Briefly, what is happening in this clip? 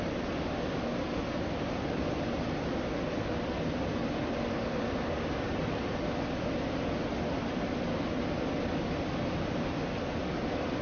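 Jet airliner engines running, a steady, unbroken noise that holds at one level throughout.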